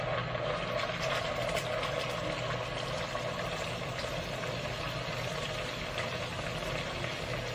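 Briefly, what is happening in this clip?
Vegetable fritter (bakwan) batter frying in hot oil.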